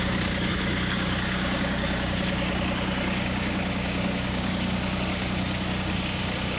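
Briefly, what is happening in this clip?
Hinomoto CX14 compact tractor's diesel engine idling steadily.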